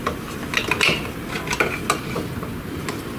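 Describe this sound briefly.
Scattered small clicks and taps of hands handling the plastic print carriage and parts of an inkjet printer.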